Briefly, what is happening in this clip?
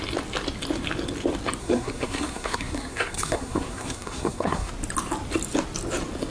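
A person chewing and biting into roast chicken, with wet mouth sounds and irregular sharp clicks throughout.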